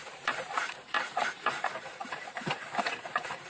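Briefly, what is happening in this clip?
Fingers unscrewing the small nut that holds a Peugeot 206 rear light unit: a quick, irregular run of clicks and scrapes.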